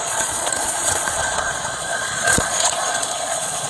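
Model train carrying an onboard camera running along the track: a steady rolling rattle and motor noise, with a sharp knock about two and a half seconds in and a smaller one just after.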